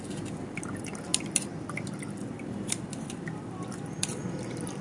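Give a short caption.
A steel spoon pressing and scraping wet chopped herbs against a stainless steel mesh strainer, squeezing their juice out, with scattered light clicks of metal on metal.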